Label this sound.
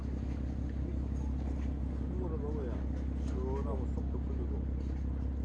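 motor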